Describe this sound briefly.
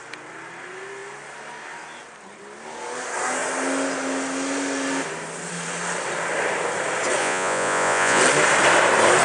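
Rally car engines racing on an ice circuit, revving hard with the pitch climbing and falling again and again as the drivers work the throttle and gears, over a hiss of tyres sliding on ice and snow.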